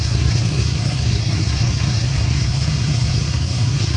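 V-twin cruiser motorcycle engine idling steadily on choke, just after a cold start that struggled on a newly fitted battery.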